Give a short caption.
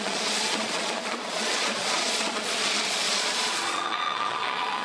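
A large indoor crowd applauding and cheering in a dense, steady wash of noise as paper confetti rains down.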